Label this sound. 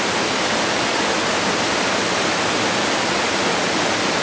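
noise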